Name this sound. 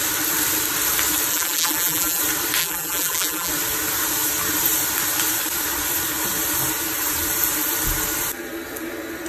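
frying onions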